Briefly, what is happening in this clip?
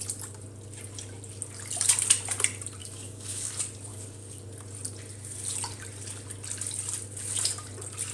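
Water splashing and dripping as hands swish broccoli leaves around in a sink basin of water: irregular small splashes throughout, over a steady low hum.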